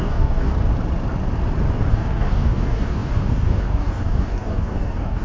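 Maxi-scooter riding at steady road speed: a continuous low engine and wind rumble picked up by the handlebar-mounted camera, easing off a little near the end.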